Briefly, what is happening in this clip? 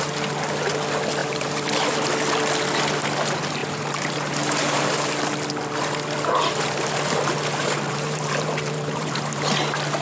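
Water splashing and sloshing against rocks around people swimming, with small splashes now and then. Underneath runs a steady low motor hum that shifts pitch a couple of times.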